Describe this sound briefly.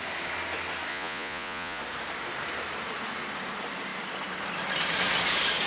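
Chichibu Railway 1000 series electric train (ex-JNR 101 series) running past at a distance: a steady noise.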